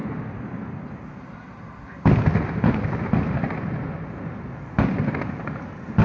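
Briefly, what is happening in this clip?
Aerial firework shells bursting.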